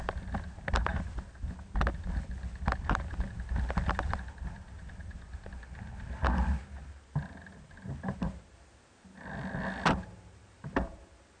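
Bicycle ride heard through a bike-mounted action camera: low wind and road rumble with irregular sharp clicks and rattles, as over bumps. The rumble drops away in the second half.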